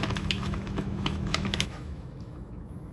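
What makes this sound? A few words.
plastic pouch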